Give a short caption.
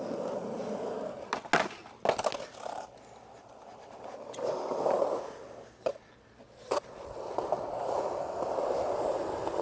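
Skateboard wheels rolling on concrete, a steady rumble broken by sharp board cracks and clatters.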